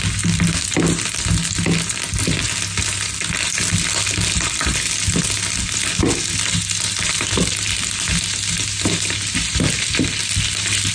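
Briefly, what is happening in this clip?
Sausages sizzling in a little oil in a nonstick frying pan, with irregular knocks and scrapes of a wooden spatula turning them against the pan.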